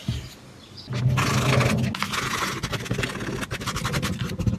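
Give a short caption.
Sandpaper rubbed by hand over a wooden saw handle patched with filler.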